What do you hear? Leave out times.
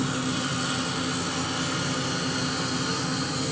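Automatic lens edger running as it cuts an eyeglass lens to the frame shape.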